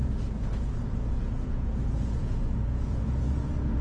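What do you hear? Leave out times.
City bus engine and drivetrain heard from the rear seat inside the cabin: a steady low rumble.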